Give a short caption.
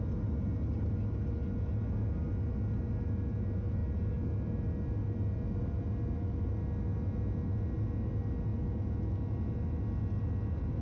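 Boeing 737-800's CFM56-7B turbofan engines heard from inside the cabin at low taxi power: a loud, steady low rumble with a thin whine running through it, the jet rolling slowly over concrete.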